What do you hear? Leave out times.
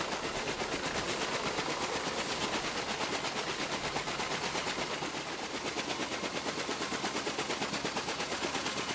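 Kaman K-MAX intermeshing-rotor helicopter running on the ground: a rapid, even chop from its two rotors.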